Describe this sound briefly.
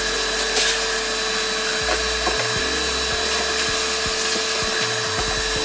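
Vacuum cleaner running steadily with a constant motor whine and rushing air, its hose nozzle sucking dust out of a van's blower motor housing, with occasional faint knocks and scrapes of the nozzle against the housing.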